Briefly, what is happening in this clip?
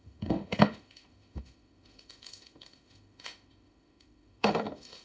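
Foil Pokémon booster pack wrapper crinkling and being torn open by hand, with a few sharp crackles.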